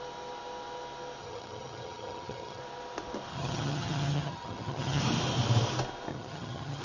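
A steady faint hum, then from about three and a half seconds in, scraping and rustling as a hand grips and turns a cardboard firework cake box. The handling is loudest about five and a half seconds in.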